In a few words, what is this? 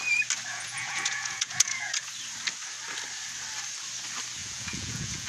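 pigeon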